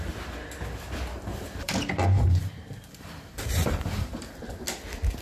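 Several knocks and clunks. The loudest, a heavy thump with some clatter, comes about one and a half seconds in, another about a second and a half later, and a short sharp knock near the end.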